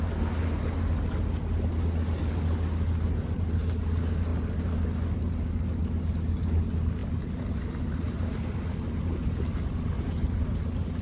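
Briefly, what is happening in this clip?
Small sea waves washing against the rocks of a seawall, under a steady low rumble of wind buffeting the microphone.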